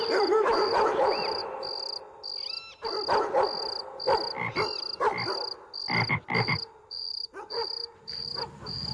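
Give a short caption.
Night outdoor ambience.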